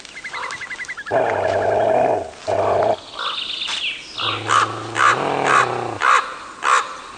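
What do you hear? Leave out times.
Grey wolves growling and whining.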